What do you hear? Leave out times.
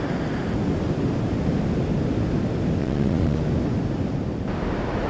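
Steady rushing noise of wind and sea waves, its texture shifting abruptly a few times.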